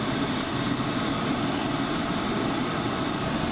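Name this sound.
machine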